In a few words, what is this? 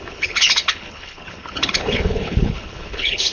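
budgerigar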